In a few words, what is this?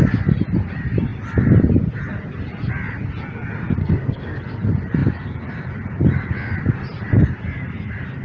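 bird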